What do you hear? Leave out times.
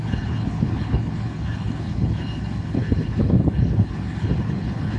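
BNSF diesel freight locomotives approaching, their engines' deep rumble growing steadily louder as they near.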